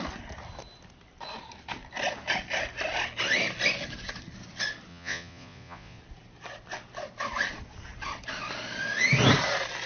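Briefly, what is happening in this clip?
Arrma Outcast 6S RC truck's brushless electric motor whining in short bursts as it is throttled across grass, with rising whines as it speeds up.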